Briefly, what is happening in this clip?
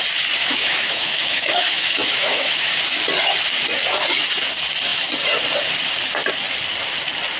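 Meat and potato curry sizzling in a kadai while a metal spatula stirs it, scraping and clicking against the pan.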